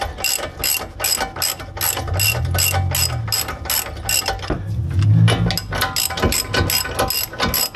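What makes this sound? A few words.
ratchet wrench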